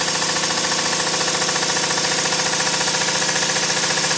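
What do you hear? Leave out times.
Horizontal model steam engine running fast on compressed air: a rapid, even exhaust beat under a loud hiss of air. Its steam chest and moving parts are freshly oiled.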